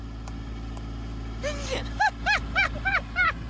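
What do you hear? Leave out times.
High-pitched laughter in two runs of quick 'ha-ha-ha' bursts, the first trailing off lower and fainter. Under it, a Kubota LX2610 compact tractor's three-cylinder diesel runs steadily.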